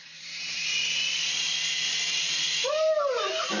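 Small quadcopter drone's electric motors and propellers spinning up and whirring steadily in flight, a high buzzing whine. About three seconds in, a person lets out a short rising-and-falling whoop over it.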